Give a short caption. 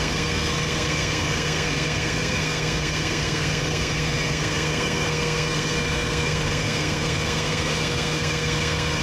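Steady drone of a 1961 Piper PA-22-108 Colt in cruise, heard from inside its cabin: the 108-horsepower Lycoming O-235 four-cylinder engine and propeller running at a constant, unchanging pitch.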